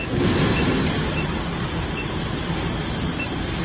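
Steady low rumbling background noise of an industrial room, with a few faint, short, high beeps from the scale terminal's keypad as its arrow key is pressed.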